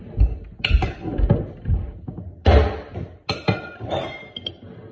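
A spoon clinking and knocking against a glass jar of chili miso while scooping out the sauce, a string of irregular clinks with the loudest knock about two and a half seconds in. A few clinks near the end ring briefly.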